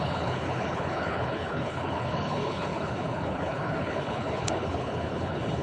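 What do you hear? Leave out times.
Boeing 737-800's CFM56-7B turbofan engines running steadily at low taxi power as the airliner rolls forward under its own thrust.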